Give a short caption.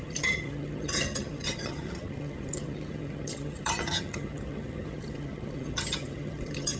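Metal spoon and fork clinking and scraping against a cooking pan as food is scooped up to eat.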